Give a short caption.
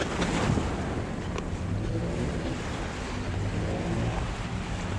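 Wind rumbling on the microphone over sea washing against shoreline rocks, with a few sharp knocks and clicks scattered through.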